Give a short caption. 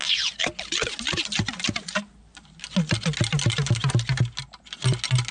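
Wooden ramrod worked rapidly up and down inside the barrel of a 12-gauge percussion muzzleloading shotgun, seating the overshot cards over the shot charge.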